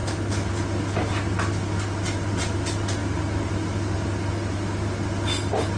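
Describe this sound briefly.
Pork steaks and onion rings simmering in sauce in a frying pan, with scattered sharp pops and crackles of spattering over a steady low hum.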